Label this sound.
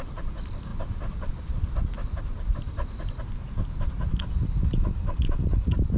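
dog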